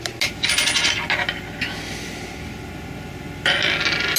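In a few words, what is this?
coin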